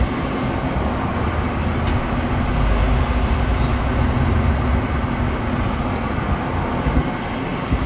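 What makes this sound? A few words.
hum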